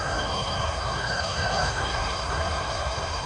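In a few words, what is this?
air pump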